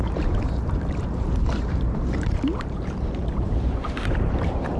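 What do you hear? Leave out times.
Choppy sea water sloshing and lapping around a rubber inner-tube float, with wind on the microphone. A few sharp knocks stand out.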